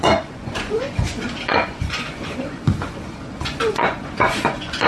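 Irregular clatter of kitchen dishes and metal utensils: about eight sharp knocks and clinks at uneven intervals.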